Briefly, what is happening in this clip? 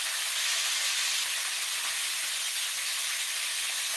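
Whole fish frying in hot oil in a pan, a steady sizzle.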